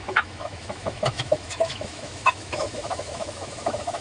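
Wooden spatula scraping and tapping against a nonstick wok while sliced onions are stir-fried, making a string of irregular scrapes and light knocks over a low steady hum.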